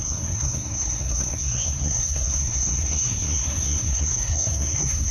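A chorus of insects trilling on one steady high pitch without a break, over a low rumble. A faint short rising chirp comes about one and a half seconds in.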